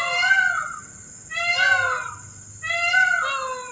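A cat meowing three times, each meow under a second long with a rising-then-falling pitch.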